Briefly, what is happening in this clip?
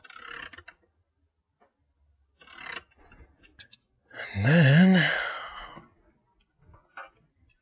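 Small clicks, taps and scrapes of a sheet-metal electrical box and hand tools being handled on a workbench.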